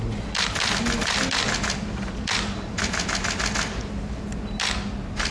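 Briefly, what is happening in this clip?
Camera shutters firing in quick bursts of a few sharp clicks each, with pauses between the bursts, over a steady low hum.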